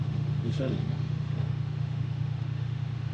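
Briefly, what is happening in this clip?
Tuk tuk's engine running under way as a steady low drone, heard from inside the open passenger cabin.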